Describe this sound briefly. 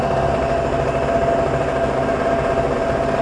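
Small two-stroke petrol engine of a TG950 portable generator running steadily just after being pull-started, on a freshly installed carburetor.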